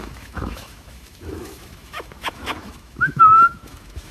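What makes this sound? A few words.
whistling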